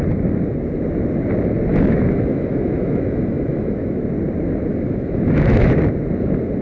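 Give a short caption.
Wind rushing over the onboard camera's microphone on an RC glider in flight: a loud, steady roar of airflow with a few short, sharper buffets.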